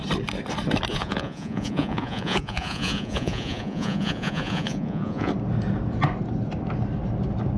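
Plastic RC truck axle and differential parts handled and knocked against a wooden tabletop: a run of scrapes, clicks and light knocks, busiest in the first five seconds, with one sharper knock a little after six seconds.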